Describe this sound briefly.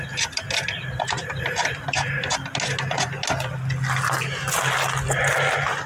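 Lug nuts being spun on by hand onto a truck wheel's studs: a run of irregular light metallic clicks over a low steady hum.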